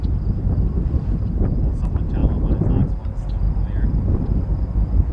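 Low, steady rumble of an approaching freight train's diesel locomotives, mixed with wind buffeting the microphone. Faint voices come through about one to three seconds in.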